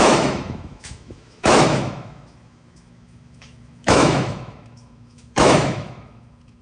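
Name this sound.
gunshot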